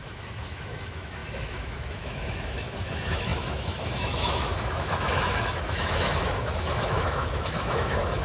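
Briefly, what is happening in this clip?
Freight train's covered hopper cars rolling past, their steel wheels clacking over rail joints in a regular repeating rhythm over a steady low rumble.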